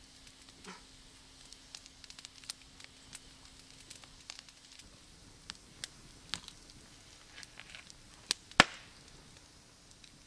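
Wood campfire crackling, with irregular sharp pops from the burning logs and one loud pop about eight seconds in.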